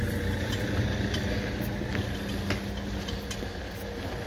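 Footsteps on a pavement, a faint click about every half second, over a low outdoor rumble with a steady hum.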